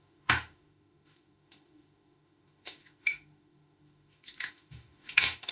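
An egg cracked on the rim of a bowl with one sharp knock, followed by a few faint clicks and a cluster of small knocks near the end as the shell is pulled apart and the egg drops into the bowl.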